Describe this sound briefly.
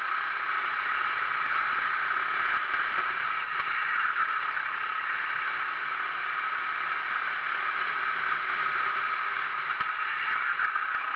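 Onboard sound of a Sodi RT8 rental kart at racing speed.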